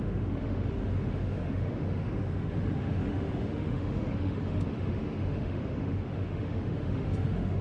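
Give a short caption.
Steady road and tyre noise inside a car's cabin at highway speed.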